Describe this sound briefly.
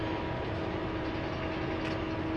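Large mining haul truck's diesel engine running hard and steady, with a constant whine over the drone, as its hydraulics raise the dump body to tip the load.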